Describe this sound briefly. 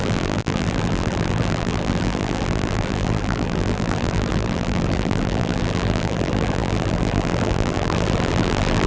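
River whitewater rapids rushing steadily and loudly, heard up close from a kayak in the current.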